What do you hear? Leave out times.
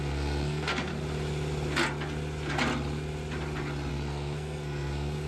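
Mitsubishi 2650 compact tractor's diesel engine running steadily while its front loader is worked, the pitch dipping slightly now and then under the hydraulic load. About a dozen short, sharp noises from the loader's hydraulics and linkage come as the bucket is raised and lowered.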